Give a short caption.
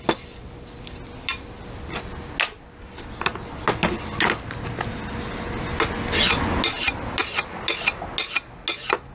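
Axe edge being honed by hand on a fine sharpening stone, stroked in one direction.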